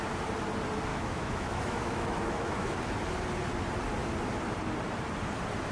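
Steady hiss of rain falling onto a flooded street, with a faint hum underneath that wavers in pitch.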